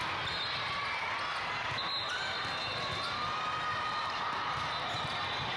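Dense din of a large hall full of volleyball courts: many voices calling and shouting, with balls being struck and bouncing on the floor.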